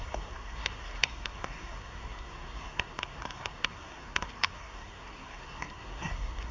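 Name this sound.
rain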